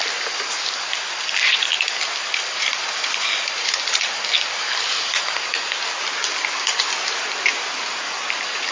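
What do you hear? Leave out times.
Cats crunching small dry treats eaten from a hand: irregular sharp crunches and clicks.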